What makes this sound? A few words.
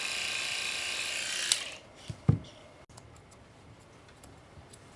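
hair clippers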